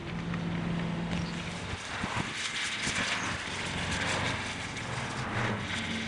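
Demolition worksite sound sped up about tenfold: a dense hiss thick with rapid clicks and knocks over a low machine hum.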